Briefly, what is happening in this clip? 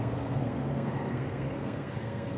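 A heavy truck's engine running steadily, a low even drone with no break.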